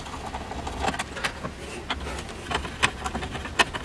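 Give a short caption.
Irregular metallic clicks, clinks and knocks as hands handle the parts and sheet-metal chassis of an opened Quantel Paintbox power supply unit, some clinks ringing briefly.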